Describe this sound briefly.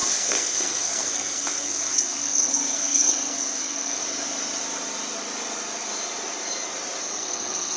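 Steam-hauled passenger train pulling out: a steady hiss of steam and the rolling of the coaches, fading as the train draws away.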